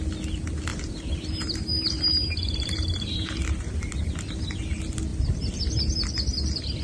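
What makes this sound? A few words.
bird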